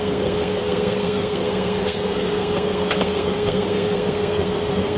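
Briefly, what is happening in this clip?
Workshop dust collector running with a steady hum and a constant tone.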